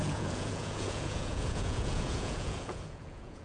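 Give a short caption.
Sailing catamaran under engine: a steady low engine hum with water rushing along the hull and wind on the microphone.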